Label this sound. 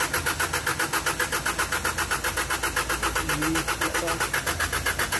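diesel engine starter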